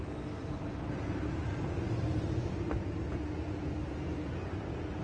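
SJEC FES escalator with steel steps, running downward: a steady machine hum with one held tone over a low rumble. There are a couple of faint clicks about two and a half seconds in.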